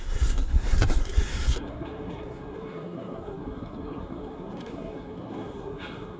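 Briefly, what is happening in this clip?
BMX bike tyres rolling fast over rough concrete, a loud rumble full of small knocks with wind on the microphone.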